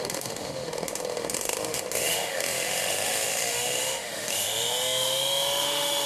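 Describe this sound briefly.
Two-stroke petrol chainsaw running throughout.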